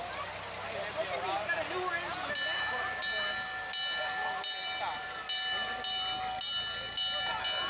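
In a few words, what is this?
bell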